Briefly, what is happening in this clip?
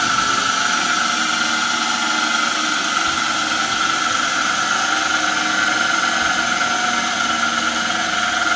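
Blacksmith's forge running steadily: a constant mechanical hum with a held whine and hiss.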